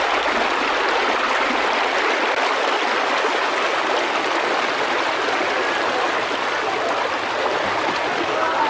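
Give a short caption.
Water of a small river running steadily, an even rushing babble.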